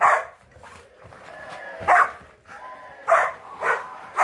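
Pitweiler dogs (pit bull–rottweiler mixes) barking in play as they wrestle, about five short barks over a second or so of lower rumbling.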